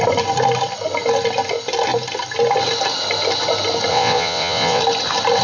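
Tap water pouring at a strong, steady flow into the bowl of a small homemade toilet model, turned up to fill the bowl enough to set off a flush. A thin high whine joins the splashing about halfway through.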